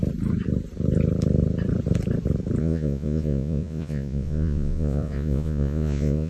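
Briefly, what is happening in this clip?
Black-and-white kitten purring steadily as it dozes, with a few brief breaks.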